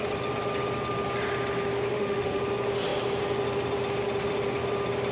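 Snack production line machinery running steadily: motors, roller wheels and belt conveyors, with a constant hum and a fast, even mechanical rattle underneath. A brief hiss comes about three seconds in.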